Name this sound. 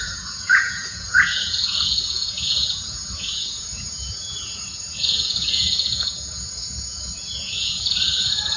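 insects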